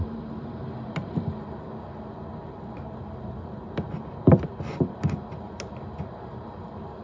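A few scattered light clicks and taps over a steady faint background hiss, the loudest a little before four and a half seconds in.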